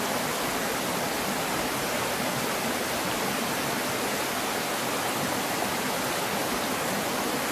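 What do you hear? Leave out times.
Small woodland stream cascading over mossy boulders.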